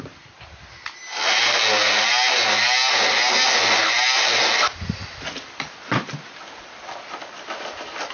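Oscillating multi-tool running as its blade cuts into a hemp block wall. It starts a little over a second in, runs steadily for about three and a half seconds, then stops abruptly. A single sharp knock follows a second later.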